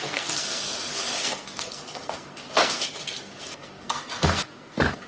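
Cardboard printer box being opened and unpacked by hand: rustling and scraping of cardboard and packing material, then a few short knocks in the second half.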